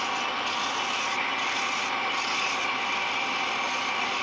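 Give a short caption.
Homemade wood lathe running with a steady whine while a hand tool scrapes against the spinning wooden file handle.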